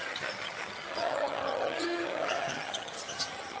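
A basketball being dribbled on a hardwood arena court, with short taps, over the steady murmur of a large crowd with scattered voices.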